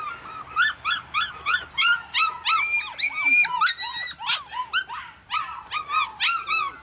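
Five-week-old puppy yipping and whining during play: a run of short, high-pitched yips about three a second, with a few longer drawn-out whines about halfway through.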